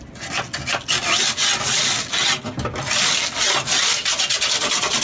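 Metal-bladed paint scraper dragged in repeated strokes across a Land Rover Series 1 door, scraping off flaking layers of old paint. The strokes become rapid and short near the end.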